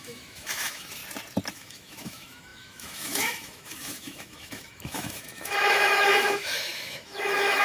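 Dry twigs and sticks rustling and knocking as they are pushed into a clay wood-burning stove, then two long breaths blown through a metal blowpipe into the firebox to fan the fire, each lasting about a second with a steady pipe tone under the breath noise.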